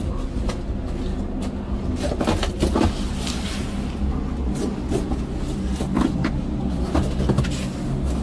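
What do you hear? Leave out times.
Footsteps on snow-covered river ice.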